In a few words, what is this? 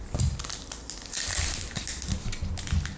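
card pack wrapper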